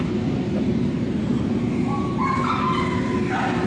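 Dogs barking over a steady low rumble, with a short run of higher-pitched calls a little past halfway.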